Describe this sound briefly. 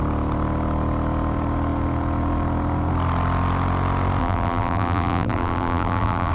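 KTM 790 Duke's parallel-twin engine through its stock exhaust, pulling away and riding on: the engine note climbs under throttle and drops at each gear change or throttle roll-off, several times over.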